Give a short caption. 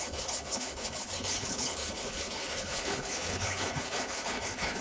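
Sharpening stone on the guide rod of a Ruixin Pro fixed-angle knife sharpener, rasping along a steel knife edge in quick, repeated back-and-forth strokes.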